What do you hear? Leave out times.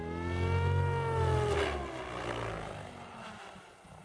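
Goblin 700 electric RC helicopter's motor and rotor whining, the pitch rising and falling as it manoeuvres.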